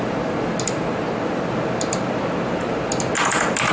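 Computer keyboard and mouse clicking. There are single clicks spaced about a second apart, then a quicker, louder run of keystrokes near the end.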